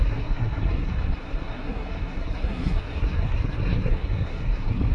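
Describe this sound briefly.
A pump motor running steadily while liquid nitrogen fertilizer is transferred by hose into the side-dress applicator's tank.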